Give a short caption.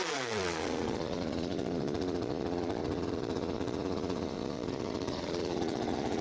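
Two-stroke pruning chainsaw revved up and down several times, falling back to idle in between.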